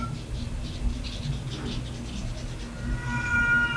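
A cat meowing faintly: one drawn-out, even-pitched meow near the end, with the tail of another just as the clip begins, and faint soft ticks in between.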